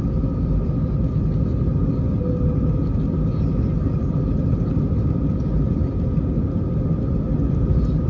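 Inside the cabin of an Airbus A320-214 climbing out after takeoff: its CFM56 engines at climb power and the rushing airflow make a steady, loud low rumble, with a faint steady drone on top.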